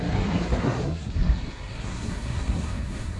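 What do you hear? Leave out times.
Wind rushing and buffeting over a body-mounted camera's microphone during a fast slide down snow, over the hiss and scrape of the edges on the snow.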